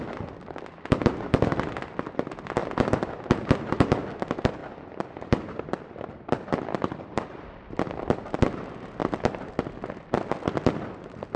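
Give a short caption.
Fireworks going off in quick succession: a dense, continuous run of bangs and crackles from aerial bursts.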